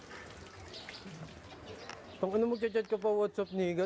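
A man's loud voice in long held notes, starting about two and a half seconds in, over a low murmur of street background.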